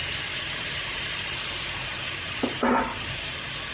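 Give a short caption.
Dried shrimp frying with sautéed tomato and onion in a non-stick wok, a steady sizzle as it is stirred with a spatula that clicks against the pan now and then.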